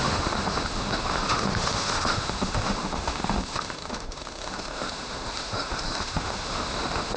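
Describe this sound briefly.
Enduro mountain bike riding over a rough dirt and stone singletrack: tyre and trail noise with the bike rattling and many sharp knocks from bumps.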